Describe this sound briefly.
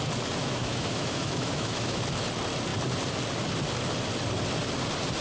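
Heavy rain pelting a car's roof and windshield, heard from inside the car: a dense, steady downpour with a low drumming rumble under the hiss.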